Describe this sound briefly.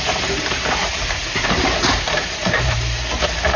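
Halved blue crabs being stirred in a pot: a utensil knocks against the pot and the shells clatter irregularly, over a steady sizzle.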